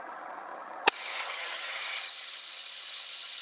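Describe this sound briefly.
LCS SK-19 PCP air rifle firing with a pellet jammed between magazine and barrel.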